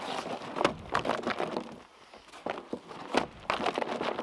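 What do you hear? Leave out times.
Field stones being handled and loaded into a plastic sled that is dragged over dirt and wood chips.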